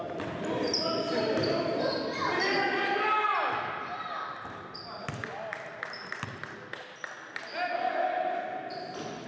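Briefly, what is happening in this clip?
Basketball game in a gym hall: players' indistinct shouts and calls, with a basketball bouncing on the hardwood court, all echoing in the hall.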